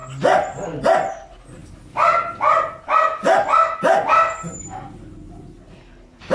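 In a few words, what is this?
dog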